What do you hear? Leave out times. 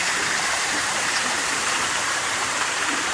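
Small waterfall and rocky stream: water running and splashing over rock into shallow pools, a steady even hiss.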